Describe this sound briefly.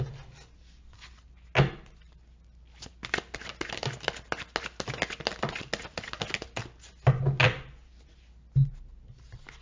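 Tarot cards being shuffled and laid on a table.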